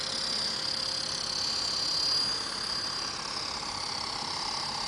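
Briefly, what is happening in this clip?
Honey Bee King 2 electric RC helicopter in flight: a steady high motor and rotor whine whose pitch sweeps down and back up several times.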